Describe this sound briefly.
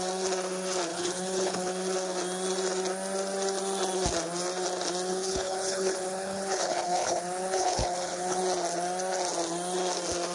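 Einhell electric string trimmer running at full speed, its motor whine dipping in pitch now and then as the nylon line cuts through long grass and weeds, with a few sharp ticks from the line striking stems.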